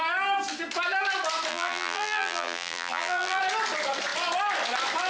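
A man's raised voice speaking in Samoan, with some syllables drawn out, and hand claps scattered through it.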